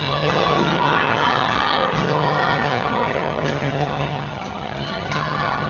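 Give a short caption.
Shouted calls from players and coaches echoing in a sports hall during a floorball game, with short knocks of sticks and ball and footsteps on the court floor.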